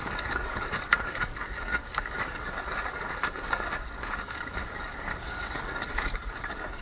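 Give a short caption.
A sailing dinghy running fast in strong wind: wind buffeting the microphone with a steady low rumble, and water rushing and ticking along the hull.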